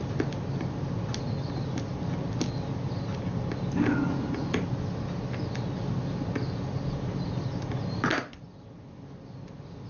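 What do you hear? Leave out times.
Small tweezers and a cotton bud working over tiny brass lens wedges on a cutting mat: faint scattered ticks and clicks over a steady low hum.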